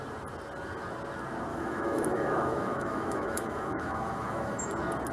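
Distant engine drone, low and steady, swelling louder about two seconds in and staying up.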